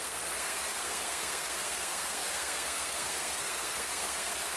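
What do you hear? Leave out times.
Whitewater rapids in a rocky creek, rushing steadily and loudly without a break.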